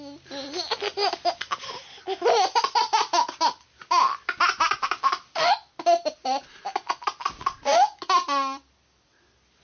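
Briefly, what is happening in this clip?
A baby laughing, high-pitched giggles in quick bursts, in several stretches with two short pauses.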